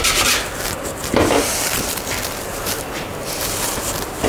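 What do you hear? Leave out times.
Horseradish root grated on a stainless-steel box grater.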